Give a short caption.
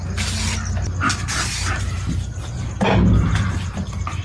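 Hand-held julienne peeler scraping down a raw carrot in quick, short strokes, shaving it into thin strips.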